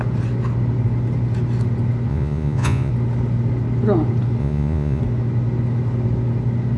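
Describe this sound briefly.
Kitchen knife cutting through a smoked sausage onto a plastic cutting board, making scattered short clicks as the blade meets the board, over a steady low machine hum.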